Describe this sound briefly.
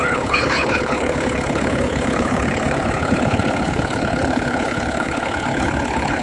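Mahindra 585 DI Turbo tractor's diesel engine running steadily as the tractor pulls a tillage implement through ploughed soil.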